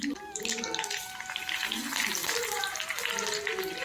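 Mustard seeds and fresh curry leaves crackling and sizzling in hot oil in a cast-iron kadai, with many small sharp pops.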